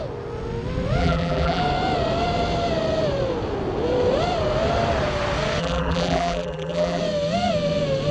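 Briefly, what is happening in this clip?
FPV racing miniquad's brushless motors and propellers whining, the pitch sliding up and down constantly with throttle changes, over the rush of air.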